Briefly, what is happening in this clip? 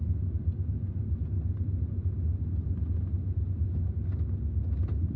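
A steady low rumble.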